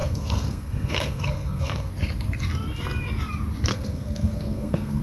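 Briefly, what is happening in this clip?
Labrador retriever chewing and biting into grilled food: a run of irregular sharp clicks of jaws and teeth on the food.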